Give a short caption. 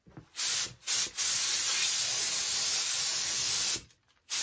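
Gravity-feed cup spray gun on compressed air, spraying gelcoat with a loud hiss in four trigger pulls: two short bursts.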